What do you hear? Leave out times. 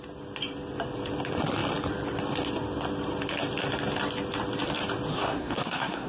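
Hands working dried cranberries into a crumbly flour-and-butter scone mix in a glass bowl: scattered crinkling and rustling.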